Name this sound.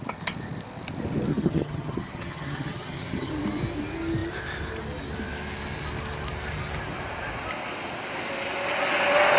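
electric bike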